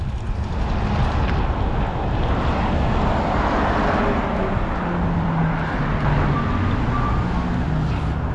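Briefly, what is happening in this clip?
Steady low rumble of road traffic and outdoor noise.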